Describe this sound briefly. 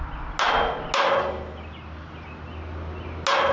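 Three sharp metal-on-metal strikes, each with a short ring: a steel punch knocked into a bolt hole in a rusty steel cross-brace bracket to free the brace.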